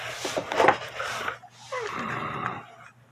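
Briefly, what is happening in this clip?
Handling noise as a small wooden cuckoo clock with its chain and weight hanging below is picked up and held.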